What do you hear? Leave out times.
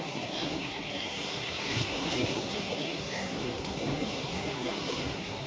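Sea surf washing on a sandy shore as a soft, steady hiss.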